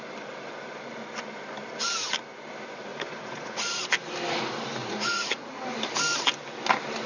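Cordless drill-driver spinning in four short runs, driving screws to fasten the monitor's metal board cover back on.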